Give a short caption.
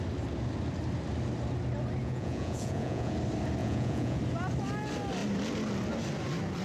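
Several hobby stock race cars' engines running steadily as the pack circles a dirt oval, with spectators' voices chattering nearby.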